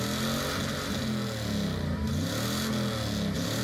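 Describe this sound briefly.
1962 Ford F-100 pickup's engine being revved repeatedly.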